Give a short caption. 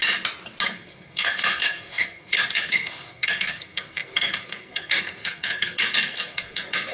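A metal spoon beating raw eggs in a ceramic bowl, clinking fast against the bowl's sides in quick bursts with short pauses between them.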